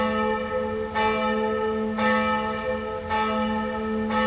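Church bell tolling, struck about once a second, each stroke ringing on with a long low hum beneath it.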